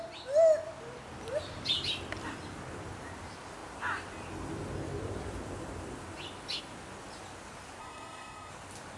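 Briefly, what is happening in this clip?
White-handed gibbon calling.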